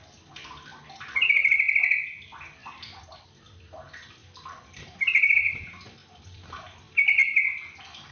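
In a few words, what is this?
bulbul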